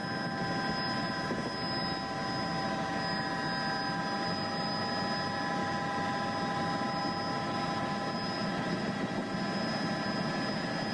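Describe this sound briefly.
Bell 206 helicopter in cruise flight, heard from inside the cabin.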